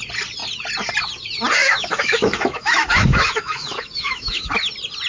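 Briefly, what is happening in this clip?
A brood of kampung chicks peeping constantly in quick, high, downward-sliding chirps.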